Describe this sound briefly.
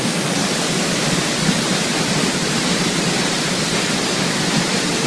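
Waterfall plunging into a rock pool: a steady rush of falling water.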